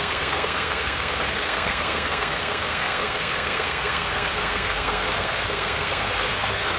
Lisbon, Portugal - Luminous Fountain (R side), Lisbon
Luminous Fountain in Alameda, Lisbon.
Zoom H6